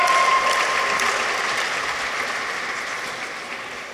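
Audience clapping for a graduate whose name has just been called, loudest at the start and fading away steadily.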